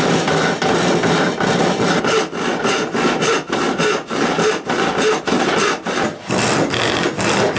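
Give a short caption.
Hand tool filing wood.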